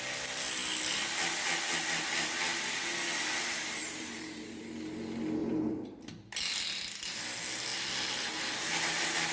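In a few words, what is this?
power drill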